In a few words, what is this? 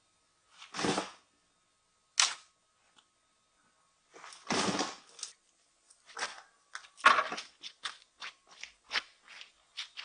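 shovel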